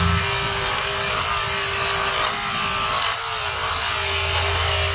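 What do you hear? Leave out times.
Handypiece Pro battery-powered portable sheep clipper running steadily as it clips dags and crutch wool off a sheep.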